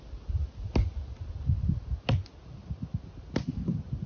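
Terävä Skrama 240 chopping knife striking a dry, gnarled branch on a stump: three sharp chops a little over a second apart, with light rustling of the wood between strokes.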